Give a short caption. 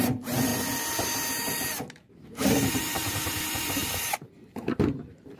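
A cordless drill-driver backs out the screws of an amplifier's metal cover.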